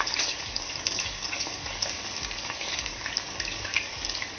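Bread-coated cheese balls deep-frying in hot oil in a steel pan: a steady sizzle with scattered faint crackles.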